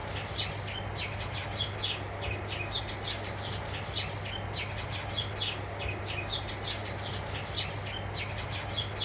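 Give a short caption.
Sparrows (Eurasian tree sparrows) chirping busily over a steady hiss of analog-TV static.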